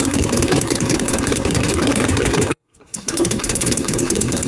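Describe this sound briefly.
Engine running sounds, not the toys themselves.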